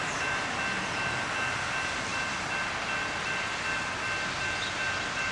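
Steady rumble of a freight train on the rails, with two faint, steady high tones over it.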